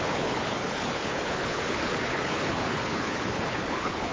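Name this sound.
ocean waves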